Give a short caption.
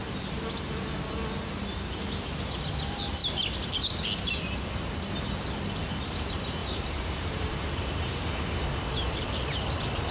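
Songbirds singing in short twittering bursts over a faint steady low hum.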